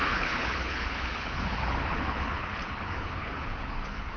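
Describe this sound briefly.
Town street ambience: pigeons cooing, with a steady low rumble. A vehicle passes.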